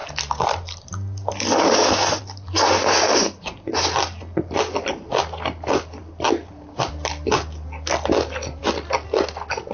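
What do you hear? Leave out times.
Close-miked eating: chewing and crunching of oven-roasted chicken wings and shredded green onion.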